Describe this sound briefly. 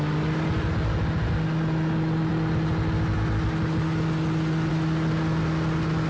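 Car engine held at high, steady revs during a burnout, over the hiss and squeal of a spinning tyre.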